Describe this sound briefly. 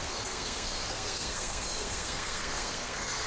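Creek water running steadily.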